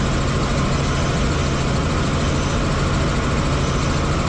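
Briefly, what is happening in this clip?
Helicopter engine and rotors running steadily. The noise is constant and carries a strong low hum.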